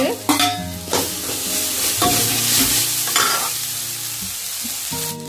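A spoon scraping and clinking in a pan while chuda upma (flattened-rice upma) is stirred, with a few sharp clicks in the first second. Then a steady sizzle of frying, which cuts off suddenly near the end.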